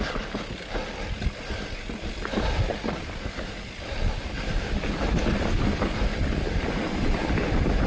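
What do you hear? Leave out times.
Specialized Turbo Levo electric mountain bike riding down a rough dirt trail: tyres rolling over roots and rocks, with the bike rattling and knocking over each bump.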